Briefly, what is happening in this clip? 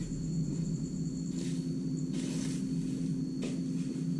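Steady low mechanical hum with a faint high, thin whine over it, broken by several brief rustles and clatters of hoses and tools being handled.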